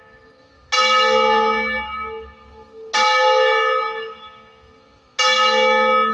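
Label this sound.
church bell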